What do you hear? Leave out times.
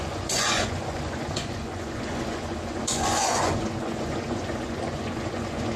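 Thin vegetable curry simmering in an open pan: a steady bubbling hiss.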